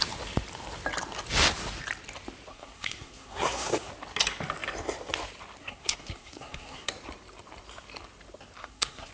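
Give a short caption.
Several people eating close to the microphone: chewing and crunching.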